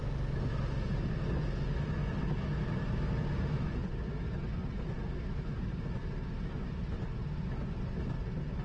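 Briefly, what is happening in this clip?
Rail motorcar (speeder) running along the track, a steady engine drone with the noise of its wheels on the rails.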